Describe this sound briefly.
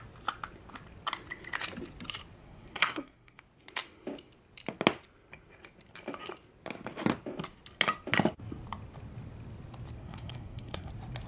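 Irregular sharp clicks and taps of small plastic parts and a hand tool as an OO gauge model tender is taken apart, its body worked off the chassis.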